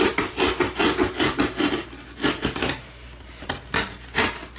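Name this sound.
craft knife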